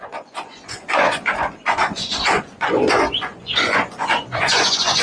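Boer goats moving about a barn on a raised plastic slatted floor: irregular scuffs and knocks of hooves and footsteps, with scattered goat noises and a scraping rustle about four and a half seconds in.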